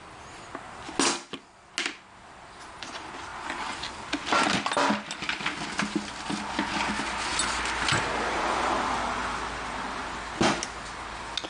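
Old seat belt retractor assemblies and small metal parts being handled on a carpeted workbench: about six sharp knocks and clinks, with a soft rustle between them.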